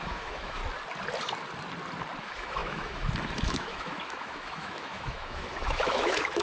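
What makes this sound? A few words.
fish splash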